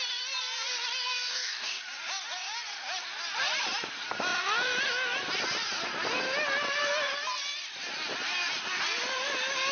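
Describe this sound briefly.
Several 1/8-scale nitro RC buggy engines running in a race, a high-pitched buzzing that rises and falls with throttle as the cars accelerate, brake and pass, several engines overlapping.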